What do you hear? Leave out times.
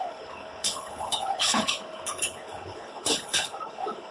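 Stick-welder electrode tapping and scratching against a perforated stainless steel drum to strike an arc.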